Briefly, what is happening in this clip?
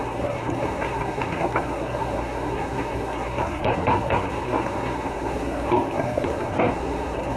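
Basmati rice boiling in a stainless steel saucepan over a gas burner, a steady low bubbling hiss.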